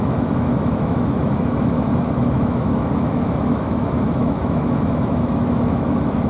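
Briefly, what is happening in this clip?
Steady running noise inside a GWR Class 165 diesel multiple unit under way: a constant drone from its underfloor diesel engine over the low rumble of wheels on rail.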